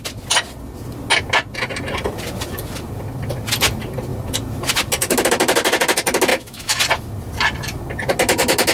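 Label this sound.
hand tools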